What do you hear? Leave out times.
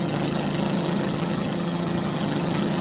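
Kohler Command 20.5 hp V-twin engine of a lawn tractor running under way.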